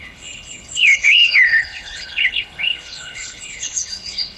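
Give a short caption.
Birds singing and chirping.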